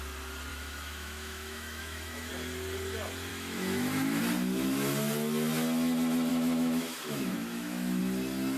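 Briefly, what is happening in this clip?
Honda CBF125's single-cylinder engine run on a rolling-road dyno.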